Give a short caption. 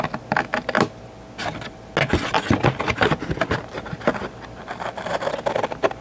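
Cardboard Funko Pop box being handled and broken down by hand: irregular rustling, scraping and tapping of thin printed cardboard panels and the clear plastic window.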